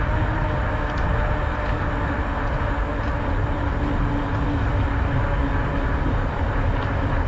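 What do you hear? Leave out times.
Steady wind rush over an action camera's microphone and tyre noise from an e-bike rolling along a paved path, with a faint steady hum underneath and a few light ticks.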